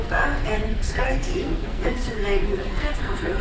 Airport announcements.
Recorded with Soundman OKM + Sony D100
Haarlemmermeer, Noord-Holland, Nederland, 18 September, ~18:00